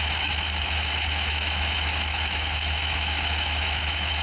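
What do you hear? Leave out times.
Loud, steady wind rush on a camera mounted outside a high-wing light aircraft in flight, with the aircraft's engine droning underneath.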